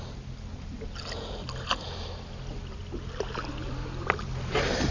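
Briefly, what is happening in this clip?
Water swishing and splashing beside a fishing boat as a musky lure is swept through a figure-eight at the side, over a steady low hum.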